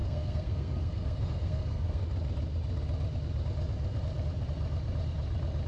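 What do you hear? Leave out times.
2013 Harley-Davidson Softail Deluxe's V-twin, fitted with Vance & Hines Straight Shots slip-on mufflers, running steadily under way.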